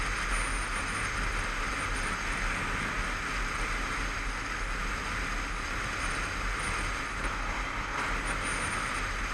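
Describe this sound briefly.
Steady wind rush and road noise on a helmet-mounted camera at motorway speed, over the steady running of a Honda CBF500's parallel-twin engine.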